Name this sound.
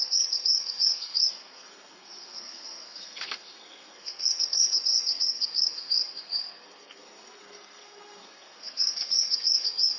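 bird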